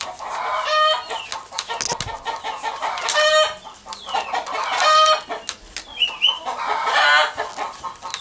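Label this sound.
chicken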